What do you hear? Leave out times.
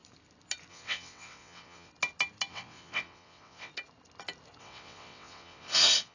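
Wooden spatula stirring in a pot of simmering coconut milk, with many light clicks and taps against the pot over a faint steady sizzle. Louder scrapes come at intervals.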